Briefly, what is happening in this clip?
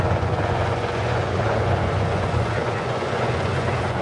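Helicopter rotor and turbine engine noise: a steady rushing sound over a low rotor beat.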